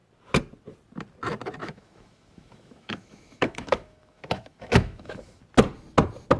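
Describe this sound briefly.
Scattered thunks, knocks and clicks as a pickup's rear seat and plastic trim are pressed and knocked into place.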